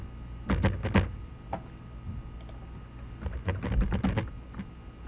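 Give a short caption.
Computer keyboard typing in short, irregular bursts of keystrokes separated by brief pauses.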